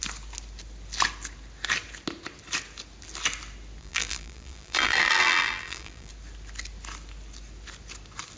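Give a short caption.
Soft slime being pulled and squeezed by hand, with many small sticky crackles and pops.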